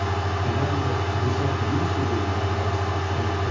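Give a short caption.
A steady low hum with an even hiss over it, unchanging.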